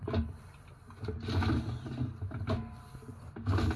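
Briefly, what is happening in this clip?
Top-load washing machine with an agitator working.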